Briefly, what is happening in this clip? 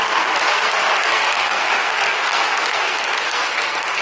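Church congregation applauding, with a few faint shouts, the clapping slowly dying away.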